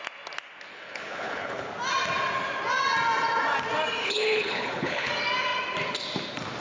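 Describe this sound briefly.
Basketball game sounds in a large gym: the ball bouncing on the hardwood court among frequent short knocks, with players, coaches and spectators shouting and calling out, echoing in the hall.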